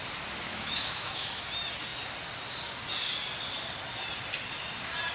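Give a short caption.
Forest ambience: a steady hiss with faint, short high chirps dotted through it and a few sharp clicks.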